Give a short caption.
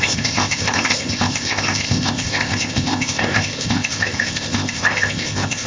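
Small automatic sachet packing machines for 0.5 g to 1 g salt or desiccant bags running together: a steady mechanical clatter of many quick clicks and rattles.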